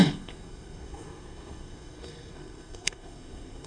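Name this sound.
computer clicks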